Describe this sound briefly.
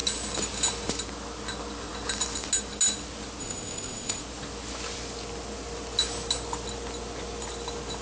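French bulldog eating dry kibble from a stainless steel bowl: irregular metallic clinks as food and muzzle knock against the bowl.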